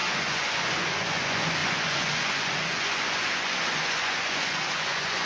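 H0-scale model tank wagons rolling over the layout's track: a steady rushing hiss from the metal wheelsets on the rails, with a low rumble underneath. The train runs without a sound decoder, so this is only mechanical running noise, made harder by track laid rigidly on cork over plywood.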